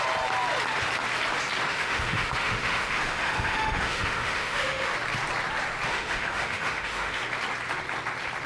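Audience applauding, the clapping fading away gradually over several seconds.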